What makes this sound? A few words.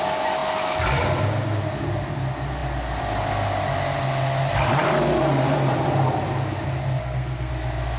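car exhaust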